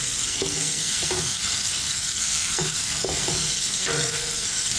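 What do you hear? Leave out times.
Sliced ginger, lemongrass, galangal, shallots, garlic and green chillies sizzling steadily in hot oil in a wok, sautéed until fragrant.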